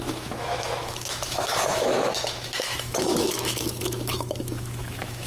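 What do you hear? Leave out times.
A person chewing a mouthful of crunchy marshmallow cereal with milk, with repeated crunching bites over a steady low hum.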